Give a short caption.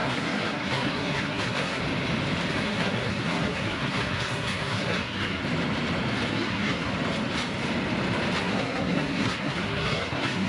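A long DB Cargo freight train of high-sided open wagons rolling past: a steady rumble of wheels on rail with a constant run of wheel clicks.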